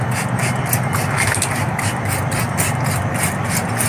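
Hand trigger spray bottle squeezed over and over, about three short hisses of mist a second, over a steady low hum.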